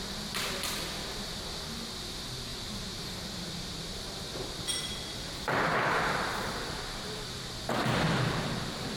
護國宮, Bade Dist., Taoyuan City - In the temple
In the temple, Cicadas, Birds
八德區, 桃園市, 臺灣, 5 July 2017